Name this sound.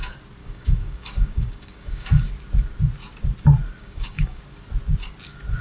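clicks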